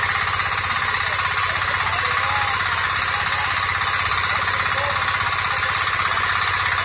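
Agrimart 9 HP single-cylinder diesel engine on a power tiller running steadily under load with a rapid, even chugging, as it drags a harrow blade and cage wheels through the soil.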